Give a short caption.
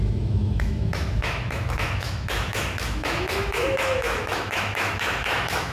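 Audience applause.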